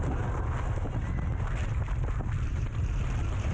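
Wind buffeting a helmet-mounted action camera's microphone as a skater speeds down an ice cross track: a steady, loud rush with a heavy low rumble.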